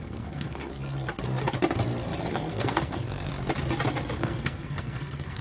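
Two Forneus Beyblade Burst spinning tops whirring on the plastic floor of a Beyblade stadium, a steady low hum with repeated light clacks as they knock into each other. A sharp, loud clack comes near the end.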